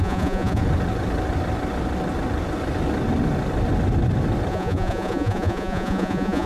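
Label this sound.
engine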